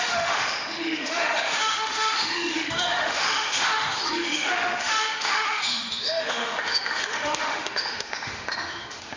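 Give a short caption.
Basketball game in a sports hall: the ball bouncing on the court and players' voices calling, echoing in the hall.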